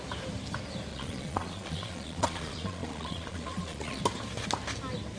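Tennis rally on a clay court: a few sharp pops of the ball off strings and bounces, spaced irregularly, the loudest about halfway through.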